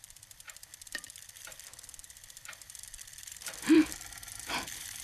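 Fast, faint, even ticking of a clockwork mechanism, with scattered small clicks. About four seconds in comes a short, loud, pitched sound that drops in pitch, then a softer click-like sound.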